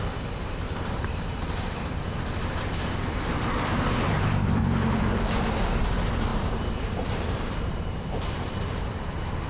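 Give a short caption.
Long freight train of boxcars rolling slowly along the track: a steady rumble with occasional short metallic knocks.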